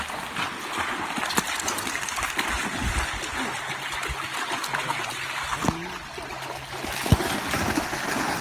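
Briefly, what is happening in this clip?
Small choppy waves lapping at a lakeshore, with dogs splashing as they bound and swim through the shallows, and a few sharper splashes.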